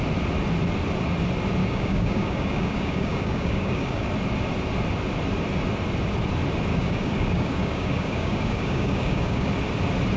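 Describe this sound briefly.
Steady flight-deck noise of a Boeing 767-300ER taxiing with its engines near idle, together with the hum of the cabin air and fans.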